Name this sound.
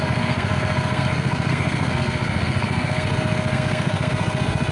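power tiller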